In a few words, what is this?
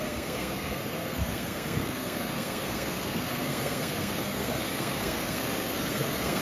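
stream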